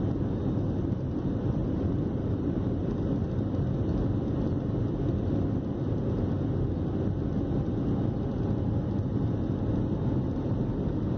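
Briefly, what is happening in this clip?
Boeing 737-800's CFM56-7B turbofan engines at takeoff thrust, heard inside the cabin as a steady, loud roar during the takeoff roll.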